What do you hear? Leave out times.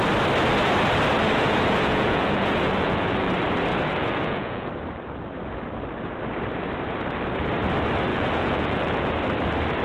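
Loud, steady wind rush over the microphone of a camera riding on a flying Gee Bee RC plane.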